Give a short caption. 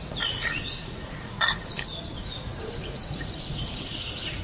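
Birds singing in repeated bouts of quick, descending chirping notes.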